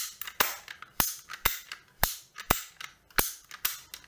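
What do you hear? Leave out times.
Ratchet-type plastic pipe cutter cutting through a CPVC pipe: as the handle is squeezed step by step.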